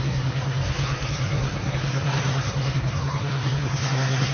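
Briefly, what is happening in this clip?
A ferry's engines drone steadily and low, with wind and water noise over them.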